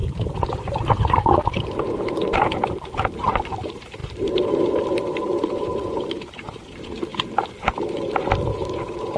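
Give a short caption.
Underwater sound picked up by a camcorder held below the surface while snorkeling.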